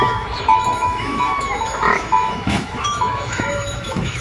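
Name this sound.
calf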